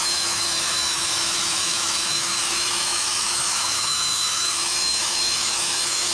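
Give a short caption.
Corded electric drill running at steady speed with a wire wheel brush scrubbing rust off a truck wheel rim: a steady high motor whine over a dense scratching hiss, preparing the wheel for paint.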